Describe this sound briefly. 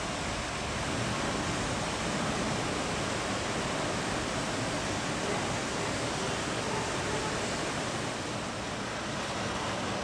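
MTR engineering train running through an underground station behind the platform screen doors: a steady, loud rushing rumble that holds throughout with only small swells.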